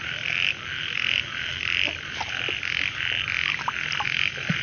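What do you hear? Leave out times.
Dense chorus of frogs calling in a flooded rice field at night: a steady, pulsing high croaking throughout.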